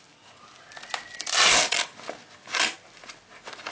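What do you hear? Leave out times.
Hook-and-loop (Velcro) fastener on a combat-pants pocket flap being ripped open.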